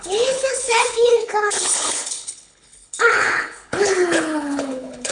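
A young child's voice: two drawn-out, high-pitched vocal sounds, with a short hiss between them.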